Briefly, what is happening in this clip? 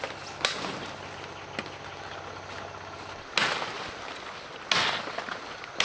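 Dry dead branches cracking and snapping as they are broken off for firewood: a long run of irregular sharp cracks, some in quick clusters, with rustling of leaves and brush between them.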